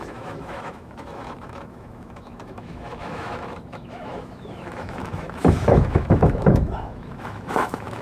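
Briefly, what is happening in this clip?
Hands working on the wiring inside an open car door: scattered clicks, knocks and rustles.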